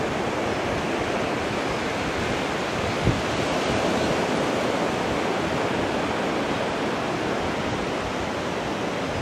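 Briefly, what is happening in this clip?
Surf washing in on a sandy beach with wind on the microphone.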